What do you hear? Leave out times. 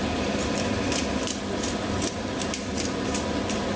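Squid frying in a pan, sizzling under a steady mechanical hum.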